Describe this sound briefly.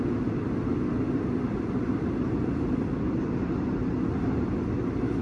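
Seoul Line 5 subway train heard from inside the passenger car while running through a tunnel: a steady, loud low rumble of wheels on rail, with a faint high whine that comes and goes.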